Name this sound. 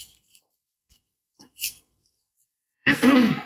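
cough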